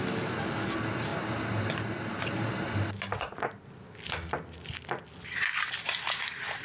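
Home kitchen sounds: a steady rushing hiss for about three seconds, then a run of irregular sharp knocks and clicks of kitchen utensils.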